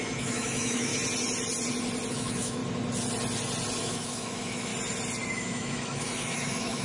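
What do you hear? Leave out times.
Air compressor running steadily throughout.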